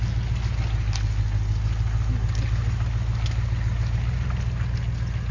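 Range Rover Classic's 3.9-litre V8 running as a steady low rumble with no revving, as the car crawls through mud with its wheels spinning, with scattered light clicks over the engine.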